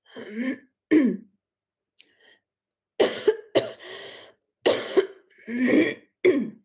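A woman coughing and clearing her throat into the crook of her elbow: two short coughs about half a second in, then a quick run of about five coughs from about 3.5 to 6.5 seconds in.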